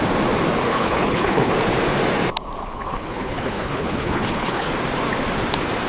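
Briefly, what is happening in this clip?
Ocean surf: a steady wash of waves and water.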